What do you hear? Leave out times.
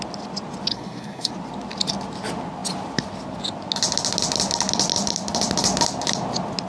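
Small white plastic power adapter handled and clicked.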